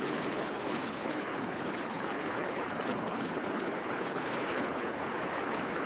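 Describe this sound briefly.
Wind buffeting the microphone at riding speed over the steady running of a Yamaha XTZ 750 Super Ténéré's parallel-twin engine and its tyres on the road.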